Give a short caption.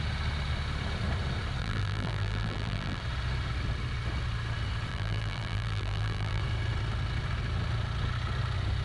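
Motorcycle engine running steadily at low road speed, heard from a camera riding on a following motorcycle, with a constant low rumble and faint steady whine.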